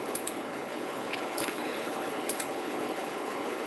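Steady room noise with a few faint, scattered clicks.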